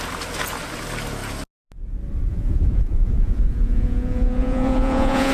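Two sports cars, a Toyota MR2 Roadster and a Honda S2000, driving past on a country road: a loud low rumble with the engine note climbing as they approach, then dropping sharply as the leading car passes, near the end. Before that, a couple of seconds of steady rumble and a brief dropout.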